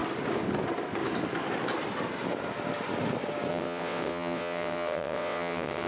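Concrete crunching and crackling in the crusher jaws of a CAT 6015B high-reach demolition excavator, over the steady running of the machine's engine and hydraulics. A steady whine joins about halfway through.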